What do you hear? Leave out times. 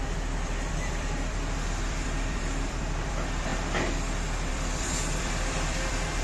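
Heavy diesel engines of a Volvo EC950E crawler excavator and a waiting Belaz haul truck running steadily, loud and low, while the excavator swings and loads.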